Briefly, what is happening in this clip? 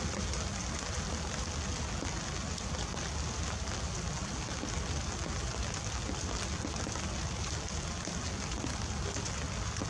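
Light rain: irregular drops tick sharply close by over a steady hiss and a low rumble.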